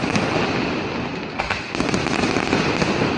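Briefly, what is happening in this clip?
Aerial firework shells bursting overhead in a dense, rapid run of bangs.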